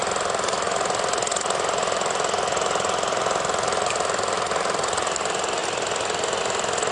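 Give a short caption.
Film projector starting with a click and running with a loud, steady mechanical rattle of the film transport.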